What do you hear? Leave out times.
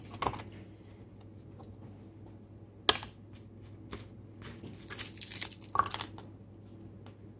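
Hands handling a watch box and its cardboard and paper packaging: scattered light clicks, knocks and rustling.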